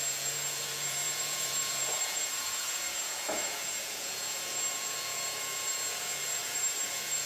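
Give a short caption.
YOKEKON cordless stick vacuum running steadily with a high motor whine while its mop head is pushed back and forth over tile floor. A low hum comes and goes in stretches, and there are a few faint knocks.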